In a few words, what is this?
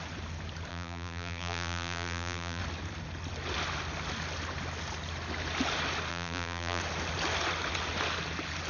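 water waves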